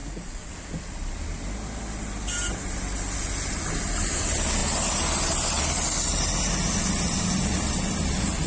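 Road traffic on a wet road: engine rumble and tyre hiss, swelling about halfway through as a vehicle goes by.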